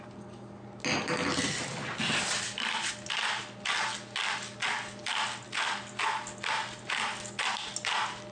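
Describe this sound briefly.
Hand-twisted pepper mill grinding black pepper, a run of short gritty crunching clicks.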